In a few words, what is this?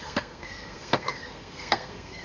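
hand pump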